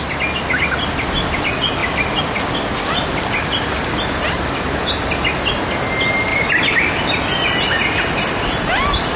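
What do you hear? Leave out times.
Outdoor meadow ambience fading in.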